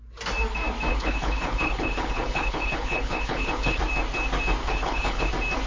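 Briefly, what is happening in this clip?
A John Deere 4039T four-cylinder turbo diesel in a 310D backhoe is cranked by the starter and started with fresh pencil injectors, after a few clicks of the key. A high warning beep repeats over the cranking.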